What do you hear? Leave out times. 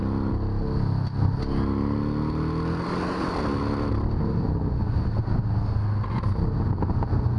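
Porsche 718 Cayman GTS's turbocharged 2.5-litre flat-four engine heard at the sports exhaust tailpipes under hard acceleration. The engine note climbs in rising sweeps, again and again, as it is run up through the gears to about 7,000 rpm. Short sharp cracks come at the gear changes.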